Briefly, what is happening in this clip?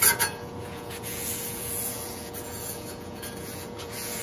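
Metal spatula pushing an oiled paper towel across a hot steel griddle top.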